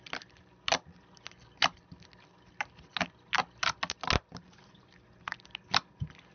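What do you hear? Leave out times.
Soft, glossy slime being squeezed, folded and poked by hand, giving off irregular sharp clicks and pops, often in quick clusters of several.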